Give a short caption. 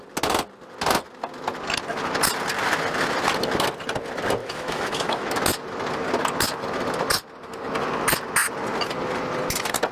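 MIG welder tack- and stitch-welding a steel patch strip onto an old sheet-steel truck fender.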